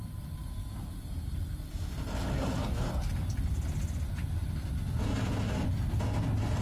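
East German-built EL2 electric locomotive moving slowly, a steady low rumble of the locomotive and its wheels on the track that grows louder about five seconds in.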